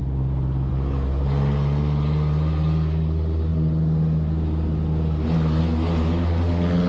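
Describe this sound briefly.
Off-road vehicle's engine driving in low gear.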